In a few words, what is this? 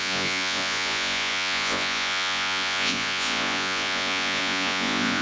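steam locomotive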